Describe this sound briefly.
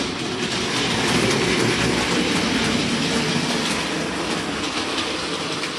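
Electric model train running on model railway track with its coaches.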